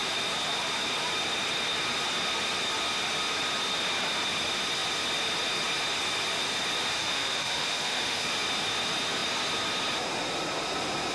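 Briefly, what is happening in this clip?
F-35B Lightning II jet noise: first the dense, loud rush of the jet hovering for a vertical landing, its F135 engine and lift fan running.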